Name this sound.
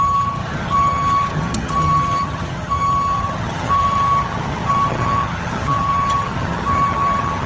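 backup alarm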